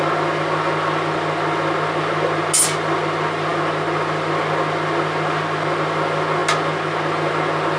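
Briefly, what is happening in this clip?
A few knocks and clicks as a dial-controlled countertop microwave is loaded and set.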